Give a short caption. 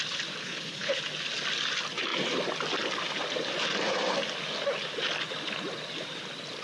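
African elephants drinking at a waterhole: irregular splashes and trickles of water from their trunks, over a steady hiss.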